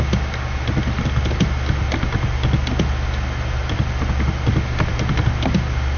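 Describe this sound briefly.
Typing on a computer keyboard: irregular, quick keystroke clicks over a steady low hum.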